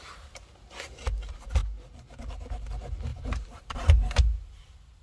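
Microfiber towel wiping a car's rear-view mirror: soft rubbing with a few dull bumps and light clicks as the mirror is handled.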